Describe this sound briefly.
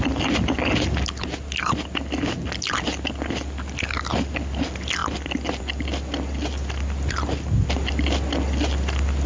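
Close-miked eating: irregular biting, crunching and chewing, with crisp crunches as raw onion is bitten.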